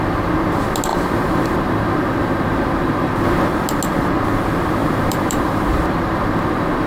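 Computer mouse button clicks: three quick click pairs, each a press and release, about a second in, about four seconds in, and around five and a half seconds in, over a faint steady room hum.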